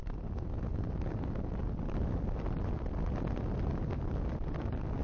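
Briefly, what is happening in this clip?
Wind buffeting hard on the microphone of a motorcycle rider's camera while riding at speed, with the motorcycle's engine running underneath.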